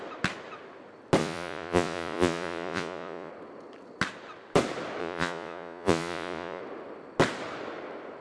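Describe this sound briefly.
Fireworks cake, the Glittering dahlia, firing shot after shot.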